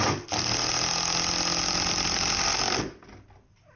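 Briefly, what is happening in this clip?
Cordless impact driver driving screws through a steel hinge into timber.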